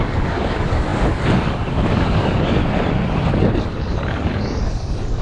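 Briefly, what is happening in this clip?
Wind buffeting the microphone as a rider slides fast down a groomed slope, with the hiss of edges scraping over packed snow rising and falling through the turns.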